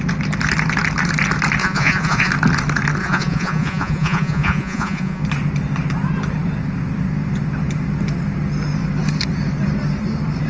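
Scattered hand clapping from a small crowd, dense for the first few seconds and thinning out by about the middle. Under it runs a steady low hum with a murmur of voices.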